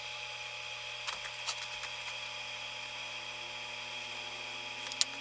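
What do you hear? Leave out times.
Steady workshop background hum with a faint high whine, broken by a few soft clicks and taps from small parts being handled during gluing.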